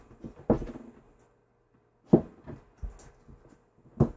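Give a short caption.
Particle-board wall cabinet knocking and bumping against the wall and its support board as it is shifted into position by hand: about five separate dull knocks.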